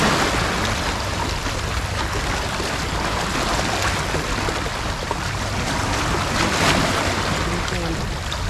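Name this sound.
waves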